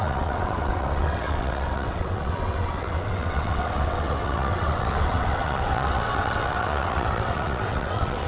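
Steady crowd babble from spectators and athletes in a large indoor track arena. Near the end, voices rise into shouts as runners come around the track.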